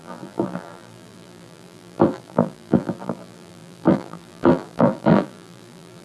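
Sharp knocks on a cardboard shipping box as a hand-held tool is jabbed down into its top to break it open: about nine irregular hits, coming quicker and louder about four seconds in.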